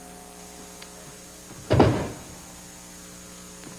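A steady low electrical hum, with one loud dull thud about halfway through.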